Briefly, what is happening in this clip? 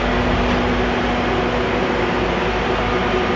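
Hydraulic demolition machine running steadily.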